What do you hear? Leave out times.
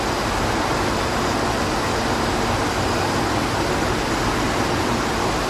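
Steady, even hiss with a low hum underneath, unchanging throughout; no calls or distinct sounds stand out.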